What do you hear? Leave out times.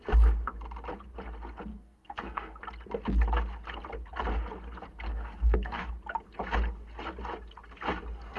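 Wind buffeting the microphone and water splashing and lapping against the hull of an Optimist dinghy under sail.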